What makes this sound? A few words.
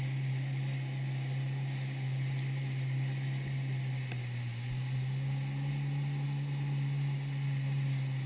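jet ski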